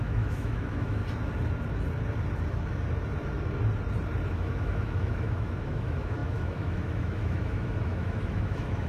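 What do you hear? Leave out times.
A moving car's steady, low rumble of engine and road noise.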